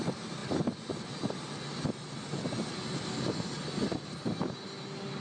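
A car driving at speed, heard from inside the cabin: steady road and engine noise with frequent short knocks mixed in.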